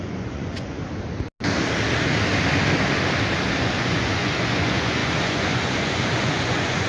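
Water pouring over a low concrete weir in a canal, a steady, even rush. It comes in suddenly and louder about one and a half seconds in, after a softer flowing-water noise.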